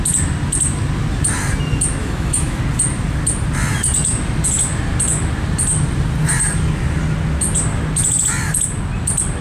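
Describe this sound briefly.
High, sharp chirps repeated throughout, sometimes in quick runs.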